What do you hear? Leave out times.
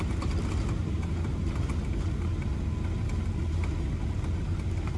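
Inside the cabin of a Boeing 777-300 on its landing rollout.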